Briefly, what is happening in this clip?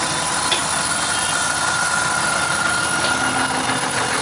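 Band sawmill running, its blade cutting lengthwise through a mahogany log with a steady mechanical drone. Several short sharp knocks stand out.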